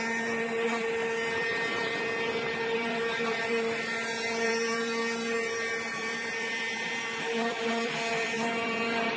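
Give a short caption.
Homemade CNC carving a block of wax: the spindle motor and a small blower fan run together in a steady pitched hum that holds the same pitch throughout, with a noisy hiss on top.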